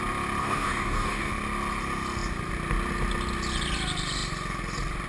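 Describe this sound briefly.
Go-kart engine running under throttle, heard from on board the kart, its pitch rising and falling as it drives the laps.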